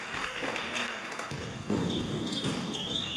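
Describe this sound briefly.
Basketball game on a hardwood gym floor: sneakers squeaking in short high chirps as players run and cut, with a ball bouncing and the gym's echo.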